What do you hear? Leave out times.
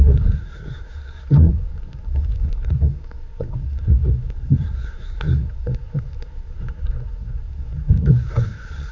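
Water slapping against the hull of a small boat on choppy water: irregular low knocks and slaps over a steady low rumble.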